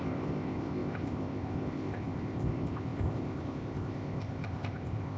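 Fish nuggets frying in hot oil in a pan: a steady sizzling hiss over a constant low motor hum, very noisy, with a few faint clicks of the tongs.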